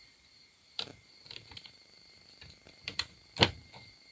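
Several clicks and knocks of a plastic chainsaw-adaptor cover and chain against the metal bar as the cover is handled and fitted, the loudest knock about three and a half seconds in.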